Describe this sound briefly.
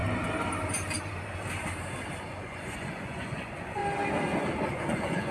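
Freight train passing close by.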